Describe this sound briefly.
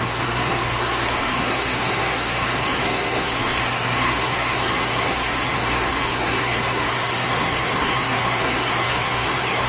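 Portable gasoline generator running at a steady speed, an even engine hum.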